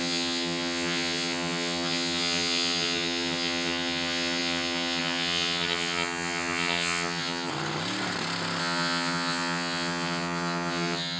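Modified pulling tractor's V8 racing engine at full throttle hauling the sled, running at steady high revs. It sags briefly in pitch about seven and a half seconds in and recovers, then the revs fall away near the end as the throttle comes off.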